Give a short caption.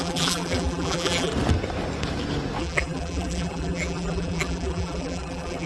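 Biting and chewing kernels off a boiled ear of corn: several sharp bites.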